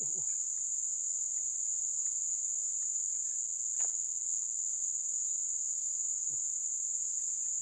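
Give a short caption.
A steady, high-pitched insect chorus drones without a break, pitched in two high bands, with a few brief faint low sounds and a single click in the background.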